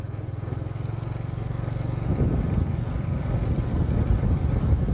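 Motorbike engine running as the bike rides along, with wind on the microphone. An even low engine note for the first two seconds or so, then a rougher, slightly louder rumble.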